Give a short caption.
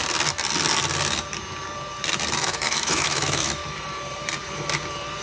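Battery-powered KitchenAid cordless hand mixer running with a steady whine, its beaters churning mashed potatoes in a metal saucepan.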